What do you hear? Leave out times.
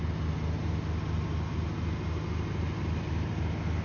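Fire truck engine idling with a steady low hum.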